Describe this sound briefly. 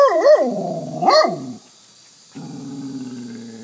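Basset hound baying.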